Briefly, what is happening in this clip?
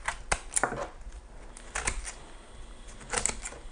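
Red-handled hand pruners snipping through a tough ashwagandha root ball, a series of sharp clicks at irregular intervals as the blades close on the hard roots.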